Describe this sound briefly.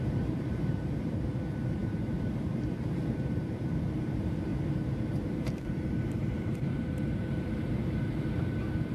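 Cabin noise inside a Boeing 737-900ER on final approach: the steady roar of airflow and its CFM56-7B turbofan engines, with a few thin steady whining tones above it.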